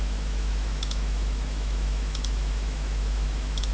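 Three faint computer mouse clicks, each a quick press and release, about a second and a half apart, over a steady low electrical hum.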